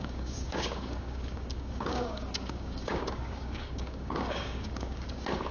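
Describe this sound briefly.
Tennis rally.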